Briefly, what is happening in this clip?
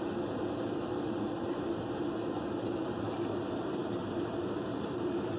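Flat metal scraper scraping and clinking against the solder pot of a wave soldering machine as dross is skimmed off the molten solder. Short metallic clinks sound at irregular moments over the machine's steady hum.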